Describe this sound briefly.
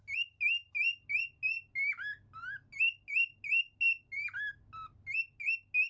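Cockatiel whistling a tune: quick runs of short, clear whistled notes in four phrases with short pauses between them. A single short click falls between the third and fourth phrases.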